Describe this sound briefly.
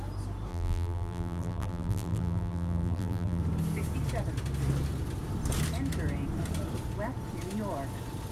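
Interior of a 2004 Neoplan AN459 articulated bus under way.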